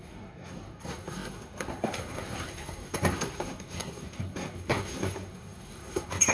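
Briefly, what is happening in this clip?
Handling noises: tissue wrapping paper rustling, metal exhaust silencers and a cardboard box knocked and shifted on a counter.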